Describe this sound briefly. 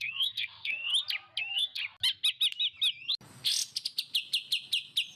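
Songbird singing fast runs of repeated high notes and falling chirps, the rapid-fire 'tembakan' bursts prized in competition songbirds.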